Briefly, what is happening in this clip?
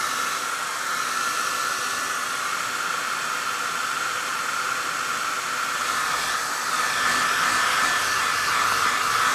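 Hair dryer running steadily: an even rush of blown air with a faint steady motor whine, used as white noise.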